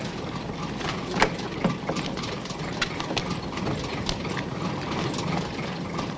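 An engine running steadily, with scattered knocks and clicks over it.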